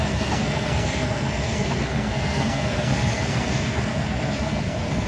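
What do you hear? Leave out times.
Freight train approaching and passing at speed.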